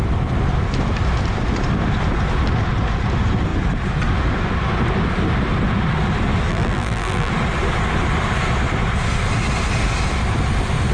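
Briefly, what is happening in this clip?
Steady wind rushing over the microphone of a racing cyclist's camera at race speed, a heavy low rumble that does not let up.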